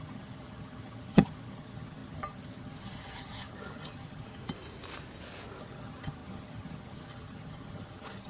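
A sharp knock about one and a half seconds in as the stick frame of the trap is handled, then a machete blade scraping and shaving at the wooden sticks in short strokes with light clicks.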